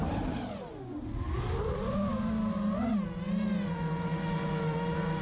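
FPV quadcopter's brushless motors and propellers whining, the pitch dropping and fading about half a second in as the throttle comes off, then climbing back and holding fairly steady.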